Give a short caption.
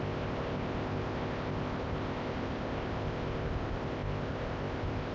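Flood-swollen class 5 rapids on the James River at high water: a loud, steady rush of churning whitewater, deepest in the low end.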